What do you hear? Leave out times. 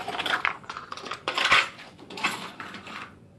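Handling of an H&K HK4 pistol and its parts: scattered sharp clicks and knocks of metal and plastic.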